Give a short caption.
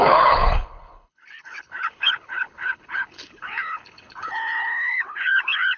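A brief rush of noise like a breaking wave.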